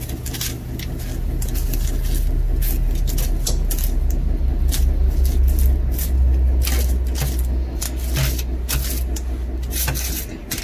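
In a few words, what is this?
tongs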